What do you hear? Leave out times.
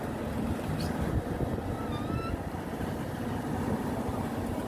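Fishing boat's engine running steadily, with water splashing where fish churn in the purse seine net alongside.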